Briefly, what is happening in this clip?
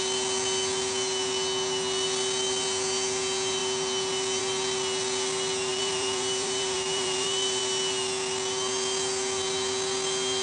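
An electric motor runs steadily at one pitch.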